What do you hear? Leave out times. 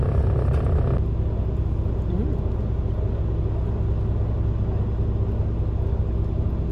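Low, steady rumble of a moving road vehicle.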